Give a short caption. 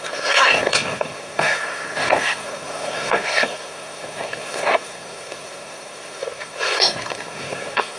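Kitchenware being handled.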